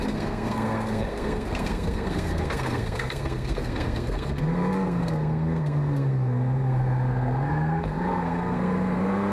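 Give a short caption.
Folk-race car engine heard from inside its stripped cabin, running hard at high revs. The pitch climbs and falls back several times as the driver lifts off and changes gear. Scattered sharp ticks and clatters sound against the car throughout.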